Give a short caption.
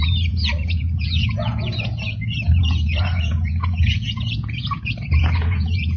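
A flock of young native chickens peeping, many short high chirps overlapping without a break.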